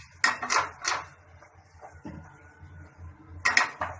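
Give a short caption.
Steel spatula clinking and tapping against a kadai while a puri deep-fries in hot oil, several sharp metal clinks in three bunches. A faint steady sizzle of the frying oil runs underneath.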